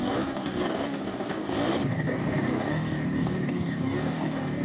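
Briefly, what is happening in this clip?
Small vintage two-stroke motorcycle engine running, revved up and down several times in quick sweeps.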